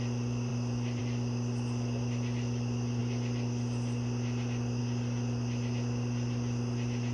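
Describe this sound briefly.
Crickets chirping in a regular rhythm, with a steady high insect trill, over a loud steady low hum.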